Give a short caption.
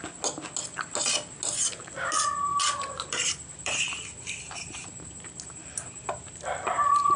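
Metal fork clicking and scraping against a plate as instant noodles are gathered up, in quick, irregular taps with a couple of brief squeaky scrapes.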